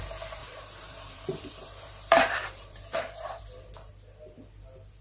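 A cooking utensil scraping and knocking against a frying pan as fried fish in sauce is scooped out, with one louder clatter a little past two seconds in. A faint sizzle from the pan dies away near the end.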